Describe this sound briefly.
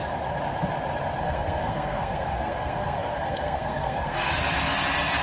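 Radio-controlled Huina 1593 toy excavator running, a steady electric hum with its motors whirring in short spells as the cab and boom move.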